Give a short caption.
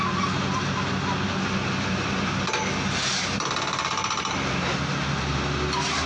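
Borewell drilling rig running steadily as its drill rod turns in the hole, blowing out cuttings.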